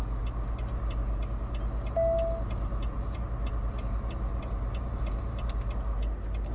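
Steady low engine and road rumble heard inside a semi-truck cab as the rig descends a winding mountain grade at low speed. A short beep sounds about two and a half seconds in.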